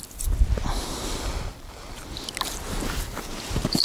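Handling sounds at an ice-fishing hole: slush and ice being scooped from the hole and a tip-up spool being handled, with a short high buzzing rattle near the end.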